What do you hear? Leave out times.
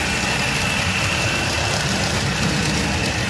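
HO-scale model train running along the track: the locomotive's small electric motor hums steadily and the wheels roll on the rails.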